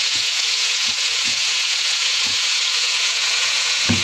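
Shrimp frying in hot oil in a wok, a steady loud sizzle as sweet soy sauce is poured into the pan, with a few soft knocks of the metal spatula and a firmer one near the end.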